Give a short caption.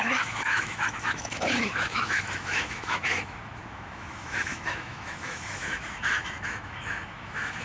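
Two huskies playing rough with each other, vocalizing in repeated bursts of whines and yips with short quiet gaps between.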